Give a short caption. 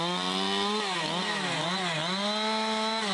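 Two-stroke chainsaw ripping a log lengthwise.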